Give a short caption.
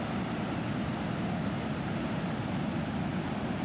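Steady rushing roar of a creek in flood, fast high water running without a break.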